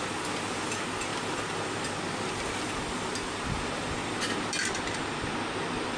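Steady low hiss of cooking on a gas stove, with a short clatter of metal on the steel kadai nearly four and a half seconds in as its lid is set on.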